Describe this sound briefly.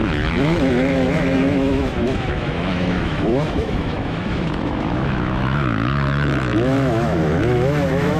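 KTM SX 250 two-stroke motocross engine ridden hard, its revs climbing and dropping back over and over as the throttle is opened and shut around the track.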